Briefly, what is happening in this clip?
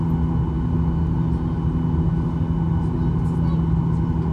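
Jet airliner cabin noise while taxiing: the engines run at idle, giving a steady rumble with several steady hums.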